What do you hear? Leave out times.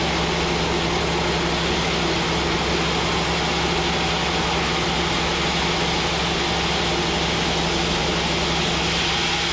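Large band sawmill running, its blade ripping lengthwise through a thick mahogany block over the steady hum of its drive.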